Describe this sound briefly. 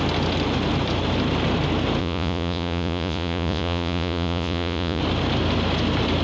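Crystal potash being drawn out by a Vibrafloor vibrating silo-reclaimer floor.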